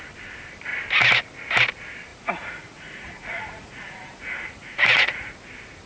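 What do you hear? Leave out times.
Airsoft gunfire.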